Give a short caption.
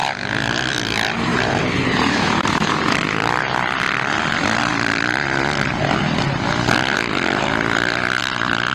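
Motocross bike engines revving hard, their pitch rising and falling over and over as the riders accelerate and back off around the track.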